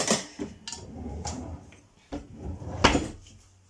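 A frying pan being got out and handled in a kitchen: scraping and a few knocks of cookware against the cupboard and hob, the loudest about three seconds in.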